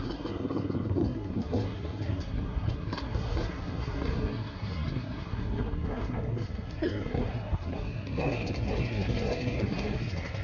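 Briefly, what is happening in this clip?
Motocross bike engine running steadily at idle, a low even hum.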